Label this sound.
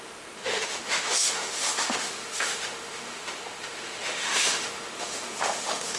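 paper rustling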